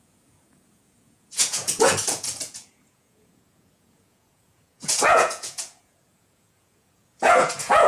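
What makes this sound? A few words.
dog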